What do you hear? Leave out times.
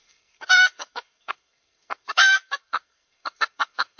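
Hen red junglefowl cackling.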